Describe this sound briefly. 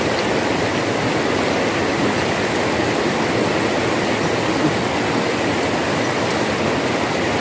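Steady rushing of a small river flowing over rocks.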